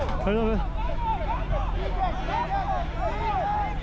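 Several men's voices shouting over one another on a football pitch, an on-field argument over an offside call that has stopped the game.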